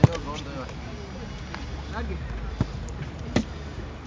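Three sharp thumps of a football being kicked on a grass pitch: the loudest about a quarter second in, two weaker ones near the end. Distant voices call in the background.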